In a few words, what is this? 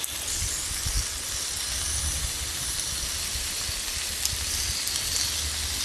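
frying meat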